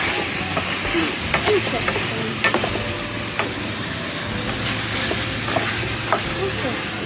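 Chicken and pork pieces sizzling in a stainless steel pot as a ladle stirs them. A few sharp clicks of the ladle against the pot stand out over the steady hiss, the loudest near the end.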